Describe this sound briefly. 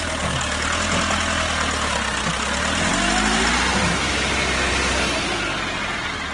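Massey Ferguson 375's four-cylinder diesel engine running hard under heavy load.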